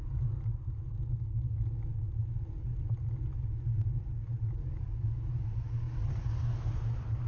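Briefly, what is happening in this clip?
Steady low rumble of a road bike's rear tyre rolling on tarmac, with wind buffeting the GoPro mounted beside the rear wheel.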